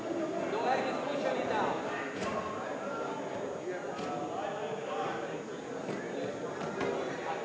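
Overlapping voices of a crowd talking and calling out at once, with no single clear speaker.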